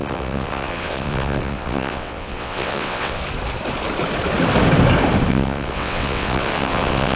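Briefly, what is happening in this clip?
Sea waves washing and breaking against shore rocks, with wind on the microphone.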